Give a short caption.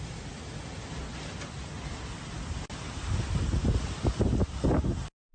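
Thunderstorm of heavy rain and strong wind.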